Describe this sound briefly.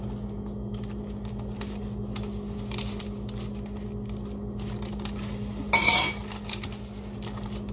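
Metal spoon scraping and clicking as mayonnaise is spread onto a sandwich.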